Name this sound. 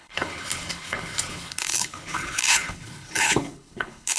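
wooden boards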